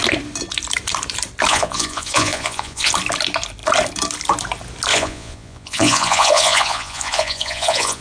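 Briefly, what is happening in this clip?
Hands squeezing and kneading sticky, glossy gold slime.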